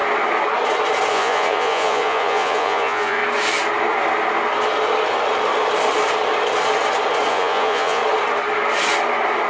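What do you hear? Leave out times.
RIDGID K-60 sectional sewer machine running, its electric motor spinning 7/8-inch cable down a clogged areaway drain with a steady mechanical whine.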